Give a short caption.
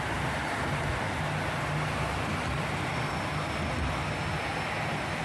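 Steady road traffic noise from cars passing on a highway.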